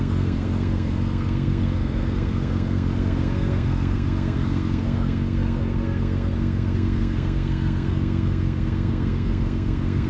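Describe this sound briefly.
Kawasaki Ninja ZX-10R sport bike's inline-four engine idling steadily, its pitch holding even throughout.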